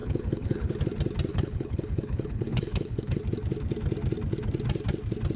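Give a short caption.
Small boat engine running steadily at cruising speed, a fast, even putter that does not change.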